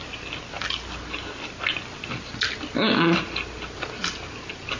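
A person chewing a mouthful of chicken burrito with the mouth closed, soft wet clicks and smacks. About two and a half seconds in comes a short hummed "mm-mm" of enjoyment.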